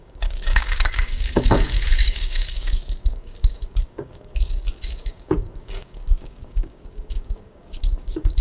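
Washed, wet gravel tipped from a 4.75 mm metal sieve into a metal pan: a rush of pattering grains for about two seconds, then scattered clicks and rattles of stones and the sieve's rim against the pan.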